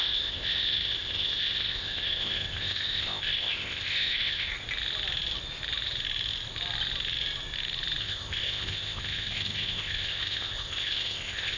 Tambon Hang Dong, Amphoe Hot, Chang Wat Chiang Mai, Thailand - Mehr Klapperfroschatmo Chom Thong bei Puh Anna
More clattering frogs and birds at the pond and rice field in front of Puh Annas most beautiful guesthouse, very peaceful and lively at the same time.